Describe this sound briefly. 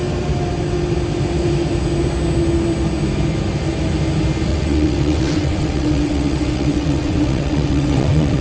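Z20500 double-deck electric train heard from inside its motor car: steady rumbling running noise with a motor whine that falls slowly in pitch throughout as the train slows on its approach into a station.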